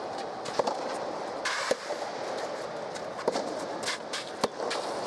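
Soft tennis rally: rackets strike the soft rubber ball four times, about one to one and a half seconds apart, over a steady background murmur.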